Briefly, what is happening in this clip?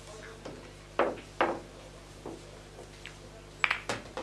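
Pool balls clacking against one another as they are taken from the pockets and gathered to be racked: irregular sharp knocks.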